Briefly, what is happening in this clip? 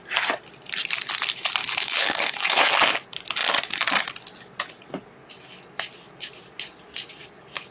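Foil trading-card pack wrappers being torn open and crinkled in several loud bursts, with soft ticks of the cards being handled in between.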